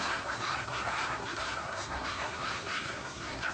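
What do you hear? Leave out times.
Butter-garlic sauce bubbling at a boil in a wide pan as it is stirred with a wooden utensil, with a steady run of small pops and crackles.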